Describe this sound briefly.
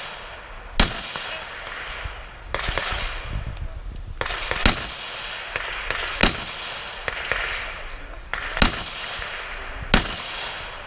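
Rifle shots fired from behind a barricade at a 3-Gun stage.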